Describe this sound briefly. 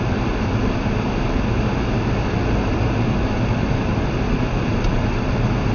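Steady engine and road noise of a car driving slowly in traffic, heard from inside the cabin through a dashcam's microphone.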